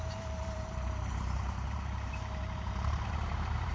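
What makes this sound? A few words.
tractor engine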